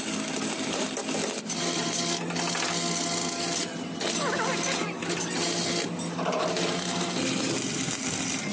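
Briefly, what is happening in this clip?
Stick (arc) welding on the steel plate of a crane boom: the electrode's arc crackles and sizzles steadily over a low, steady hum.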